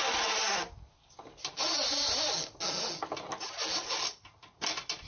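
Rough scraping and rubbing in three long strokes as a part is worked off the truck camper lift mechanism, with a single sharp click about four and a half seconds in.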